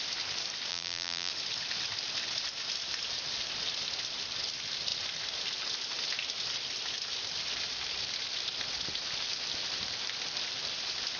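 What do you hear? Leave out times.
Heavy monsoon rain falling steadily, a dense even hiss.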